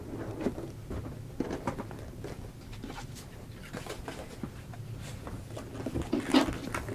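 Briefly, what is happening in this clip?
Hands handling a cardboard collector's box, closing the lid over its contents and sliding the box into its outer sleeve, with scattered light knocks, taps and rubbing of cardboard.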